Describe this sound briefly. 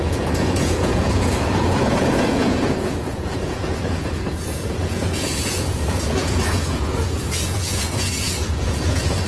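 Freight cars of a mixed manifest train (gondolas, covered hoppers and boxcars) rolling past at close range. The wheels rumble steadily and clack over the rail joints.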